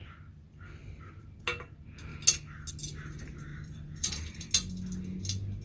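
Small metal hardware clinking and clicking as washers and a screw are handled and fitted onto a motorcycle latch beside a chrome rack: a few scattered sharp ticks over a faint low hum.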